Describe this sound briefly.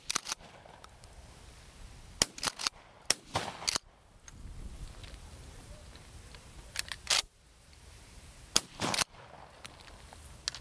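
Shotgun gunfire: a long run of about twenty shots fired in quick clusters of two or three, some loud and close, others fainter.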